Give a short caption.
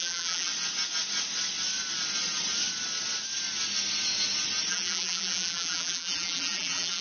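Handheld angle grinder with a sanding disc grinding a steel kukri blade, throwing sparks: a steady high hiss over the motor's whine, which wavers slightly in pitch.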